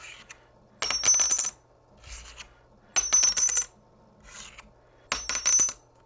Sound effects > Objects / House appliances
METLImpt-Blue Snowball Microphone, CU Tin Metal Bell, Drop Nicholas Judy TDC
A tin metal bell dropping.
Blue-brand, foley, metal, Blue-Snowball, tin, drop, bell